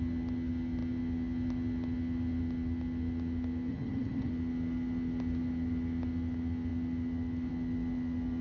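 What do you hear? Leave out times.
Boeing 737-800 cabin noise during the takeoff roll and climb-out, its CFM56-7B engines at takeoff thrust.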